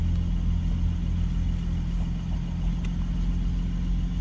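Mercedes-AMG SLC43's twin-turbo V6 idling steadily, a low even hum heard from inside the cabin.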